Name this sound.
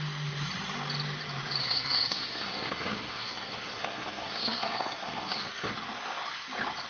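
drill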